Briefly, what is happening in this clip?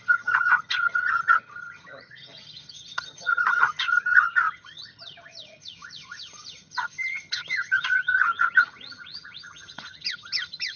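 White-rumped shama (murai batu) singing in bursts of loud, varied whistled phrases.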